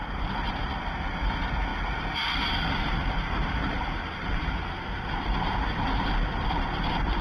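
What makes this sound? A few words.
vehicle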